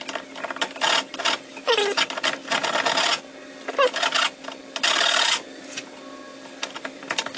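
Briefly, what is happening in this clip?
Hand file scraping across the edge of a freshly threaded part held in the lathe, in short uneven strokes, lightly breaking the sharp edge. Several brief squeaks that fall in pitch come among the strokes.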